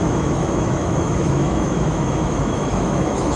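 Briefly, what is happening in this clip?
Steady rushing background noise with a low hum underneath and a few faint ticks, unchanging throughout.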